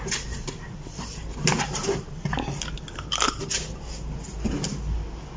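Fine-toothed comb drawn through a Jack Russell terrier's short coat: faint, irregular scratchy strokes and clicks.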